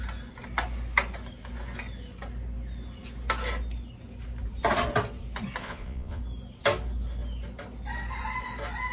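Scattered sharp clicks of spade connectors being pulled off and pushed onto relay terminals with needle-nose pliers in an electric kiln's control panel, the loudest about four and a half and six and a half seconds in. Near the end a chicken calls.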